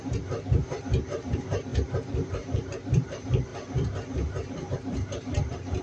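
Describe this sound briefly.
Washing machine running: a continuous run of quick, uneven low thumps with light ticks over them.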